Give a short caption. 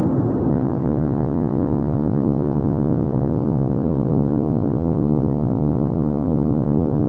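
Steady cabin noise of an Airbus A321neo airliner in flight: an even rumble and rush of engines and airflow.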